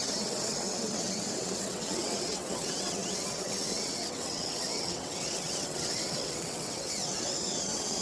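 Electric motors of a VEX competition robot whining steadily as it drives and raises its lifting arm, the high whine wavering in pitch.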